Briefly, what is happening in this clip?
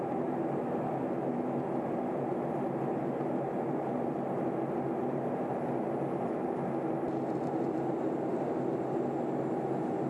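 Steady cabin noise inside a Boeing 737-800 during its descent: the even drone of its CFM56-7B jet engines and the air rushing past the fuselage, with no change in pitch or level.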